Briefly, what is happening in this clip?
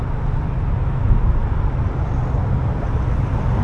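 Road traffic noise.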